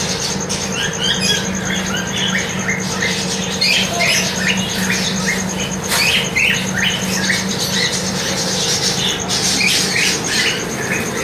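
Many high, short squeaks and chirps from small caged animals, coming in quick clusters over a steady low hum.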